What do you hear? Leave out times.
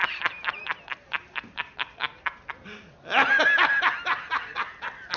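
A man laughing hard from a film clip.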